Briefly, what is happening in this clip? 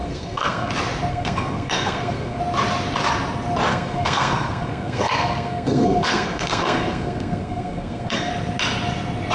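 Metal ladle scraping and clinking against a metal mesh sieve as mashed potato is pressed through it.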